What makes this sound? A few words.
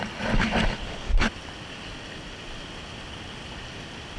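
stream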